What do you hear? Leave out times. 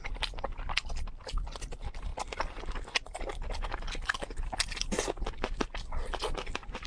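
Close-miked eating sounds: continuous crunching, chewing and mouth clicks as glazed cherry tomatoes and other food are eaten.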